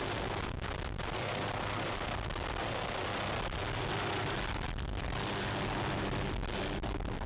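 Small Hughes 500-type turbine helicopter lifting off from a hover and climbing away. Its rotor and turbine noise is loud and steady throughout, with wind noise on the microphone.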